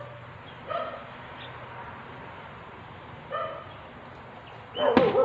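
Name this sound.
dog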